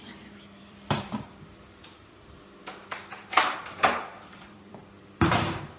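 Several loud clunks and rustles, the strongest about three and a half seconds in and just before the end, over a steady low hum in a small room.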